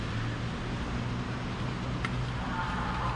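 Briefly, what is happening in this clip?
Steady low mechanical rumble and hum.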